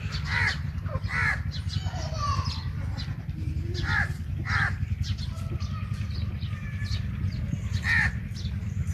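Crows cawing, about six short calls coming in pairs, over a steady low rumble.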